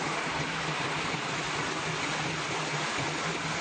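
Shallow rocky stream running over stones: a steady, continuous rush of water.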